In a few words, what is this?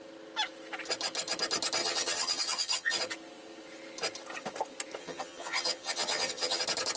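hand file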